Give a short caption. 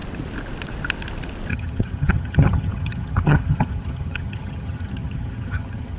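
Muffled underwater sound heard through a camera's waterproof housing: scattered sharp clicks and a few low rumbles.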